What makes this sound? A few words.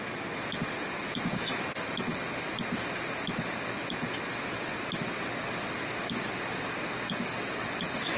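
computer mouse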